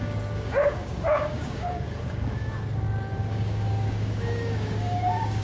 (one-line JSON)
{"title": "Tamsui Dist., New Taipei City - On the river bank", "date": "2015-08-24 16:06:00", "description": "Tide, On the river bank, Erhu, Dogs barking\nZoom H2n MS+XY", "latitude": "25.17", "longitude": "121.43", "timezone": "Asia/Taipei"}